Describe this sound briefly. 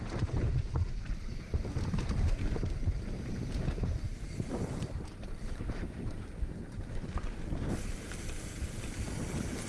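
Wind buffeting the microphone as a mountain bike descends a dirt singletrack, with tyres on the dirt and frequent knocks and rattles from the bike over bumps.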